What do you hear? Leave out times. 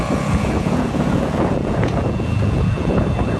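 Motorcycles running in close traffic, with engine and road rumble throughout.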